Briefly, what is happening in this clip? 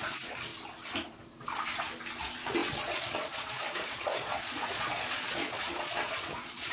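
Water splashing in a bathtub as a Siberian husky puppy paws and thrashes in it, loud and continuous.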